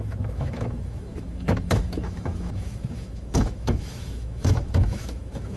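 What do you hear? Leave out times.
Scattered sharp clicks and knocks, about eight of them, from hands working the plastic interior trim panel of a minivan's rear cargo area as the solar wire is routed behind it, over a low steady hum.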